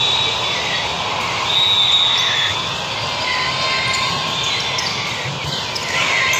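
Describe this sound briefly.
Indoor volleyball rally on a hardwood court: ball hits and short high sneaker squeaks, over the steady noise of a busy gym.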